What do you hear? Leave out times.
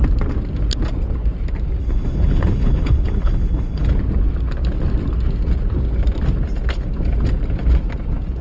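Suzuki 4x4 driving along a rough dirt trail, heard from inside the cabin: a steady low rumble of engine and tyres, with frequent rattles and knocks as it goes over bumps.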